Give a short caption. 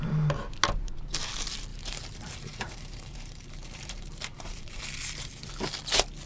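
Plastic takeout containers, bowls and a plastic ladle being handled while stew is ladled out: crinkling, scraping and light knocks.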